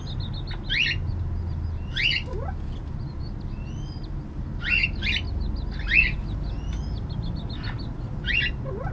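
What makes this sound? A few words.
quail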